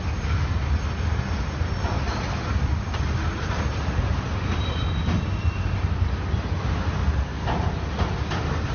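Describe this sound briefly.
Freight train cars rolling past on the rails: a steady low rumble of wheels, with scattered clacks over the rail joints.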